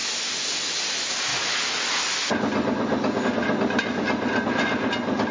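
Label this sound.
band saw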